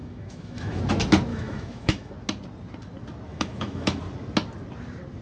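A long knife chopping through a cobia head on a wooden chopping block: a run of sharp, irregular chops, roughly eight or nine, as the head is split into pieces.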